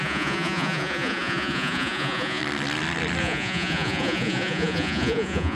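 Motocross motorcycle engines revving on a dirt track, their pitch rising and falling with the throttle.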